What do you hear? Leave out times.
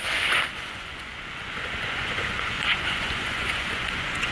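Steady hiss of outdoor night ambience.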